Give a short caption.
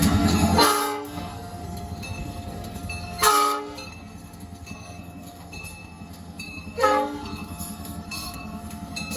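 EMD diesel locomotive running loud as it pulls a freight train past.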